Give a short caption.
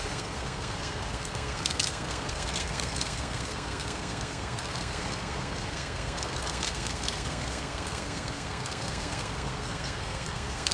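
Autumn leaves falling through a forest: a steady rain-like rustling hiss.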